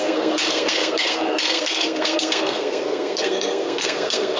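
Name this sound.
hammer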